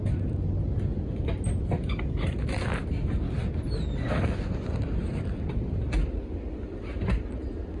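Footsteps and camera-handling knocks over a steady low rumble as a person walks out through a door onto a wooden deck, with two sharp thumps about five and a half and seven seconds in.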